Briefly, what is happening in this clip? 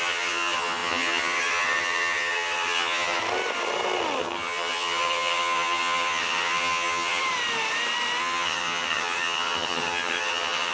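Stihl MSA 120 C battery-powered electric chainsaw cutting down through a log.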